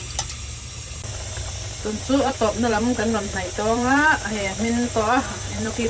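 Pot of broth boiling on a gas stove, a steady bubbling hiss; a voice speaks over it from about two seconds in.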